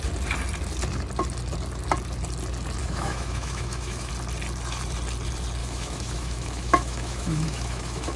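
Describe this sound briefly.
Chicken, oyster mushrooms and spinach sizzling softly in a stainless steel pot as a wooden spoon stirs them, with a few light knocks of the spoon against the pot.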